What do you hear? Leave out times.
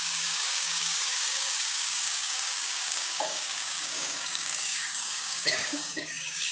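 Hot wok sizzling as a thin liquid sauce mixture is poured onto fried garlic, onion and capsicum, the hiss slowly dying down as the liquid cools the pan.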